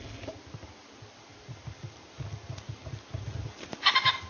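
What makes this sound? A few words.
pheasant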